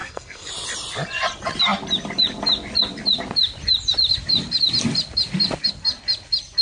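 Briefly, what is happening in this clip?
Ducklings peeping.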